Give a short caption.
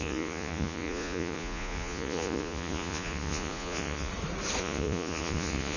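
Pigeons cooing faintly over a steady outdoor background hiss.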